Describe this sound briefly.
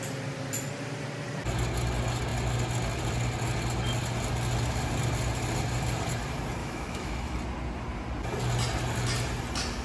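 Belt-driven coil winding machine running with a steady motor hum as it spins a stepped former, winding copper wire into a three-phase motor's coils.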